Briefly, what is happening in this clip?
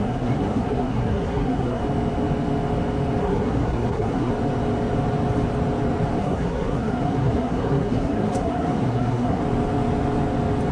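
Steady mechanical hum with several steady tones, like equipment cooling fans, with a few faint clicks from a small screwdriver working the probe's mounting screws.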